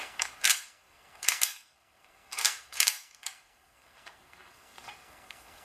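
Actions of old Winchester rifles, a lever action among them, worked by hand to check that the magazines are empty: several sharp metallic clacks over the first three and a half seconds.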